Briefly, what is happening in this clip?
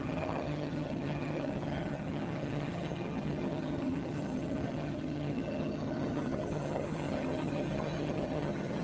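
Freight train of autorack cars rolling past close by: steel wheels rumbling and clicking over the rails with a steady whine.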